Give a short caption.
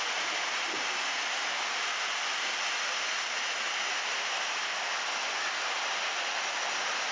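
Steam locomotive standing at the platform and blowing off steam through its safety valves: a loud, steady hiss.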